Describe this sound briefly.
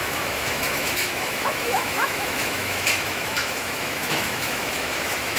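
Heavy rain and muddy floodwater rushing down a street: a steady wash of noise with a few sharp ticks.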